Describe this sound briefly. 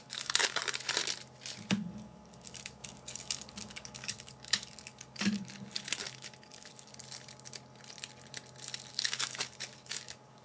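Foil wrapper of a Magic: The Gathering Jumpstart booster pack being torn open and crinkled in several short, faint bursts, with a few soft knocks as it is handled.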